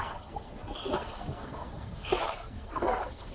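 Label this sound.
lake waves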